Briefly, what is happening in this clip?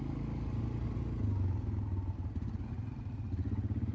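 ATV (quad bike) engine running as the bike rides along, heard close up from the rider's seat.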